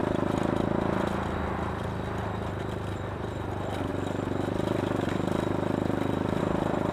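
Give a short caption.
Motorcycle engine running as the bike rides along a bumpy dirt track.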